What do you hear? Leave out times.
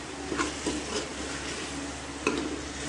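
Metal spoon stirring and scraping spiced chunks of meat in a metal pot over a steady frying sizzle.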